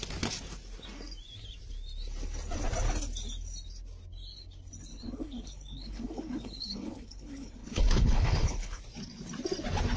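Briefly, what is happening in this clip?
Domestic pigeons cooing in a loft, a low repeated murmur that comes and goes.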